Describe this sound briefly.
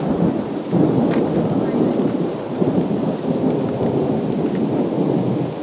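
A loud roll of thunder.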